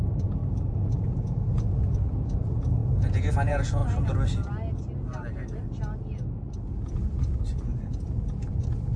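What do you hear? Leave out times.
Steady low road and engine rumble of a car driving, heard from inside the cabin, with a few snatches of quiet talk.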